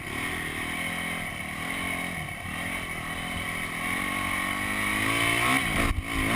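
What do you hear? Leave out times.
Yamaha dirt bike engine under throttle while riding through sand, its pitch rising and falling again and again as the rider rolls on and off the gas.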